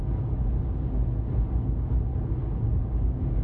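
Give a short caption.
A car cruising at steady speed.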